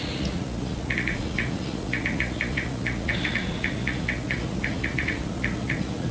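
Smartphone keypad tapping: about two dozen short, high clicks in irregular runs as the screen is typed on, starting about half a second in and stopping about a second before the end.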